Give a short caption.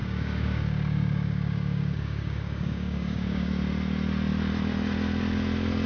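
KTM Duke 390's single-cylinder engine through an Akrapovic Racing Line exhaust, running under way with its pitch rising and falling several times, with brief dips where the throttle eases.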